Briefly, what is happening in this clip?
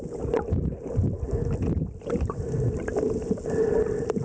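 Underwater sound picked up by a camera swimming among spinner dolphins: a steady rushing water noise with a low hum, with short, faint whistle-like tones from the dolphins.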